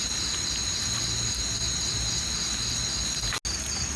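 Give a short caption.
Night insects chirping in a steady, high-pitched, fast-pulsing chorus.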